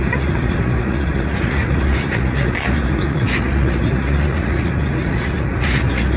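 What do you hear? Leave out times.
Cloth rubbing on a copier's photoconductor drum as it is polished, in a few short rubbing strokes.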